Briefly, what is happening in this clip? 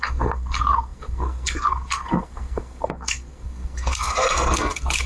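Close-miked crunching of crumbly, frozen coloured ice being bitten and chewed, a fast, irregular run of sharp cracks.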